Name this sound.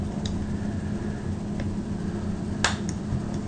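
bottle cap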